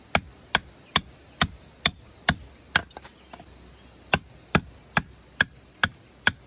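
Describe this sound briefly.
Knife being driven down through a short upright log to split off thin boards.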